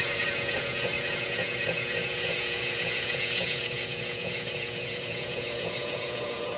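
Laboratory precision saw running: a steady motor whine over the hiss of a thin circular blade cutting a small sample clamped in its arm.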